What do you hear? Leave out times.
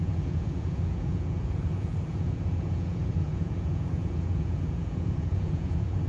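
A steady low rumble throughout.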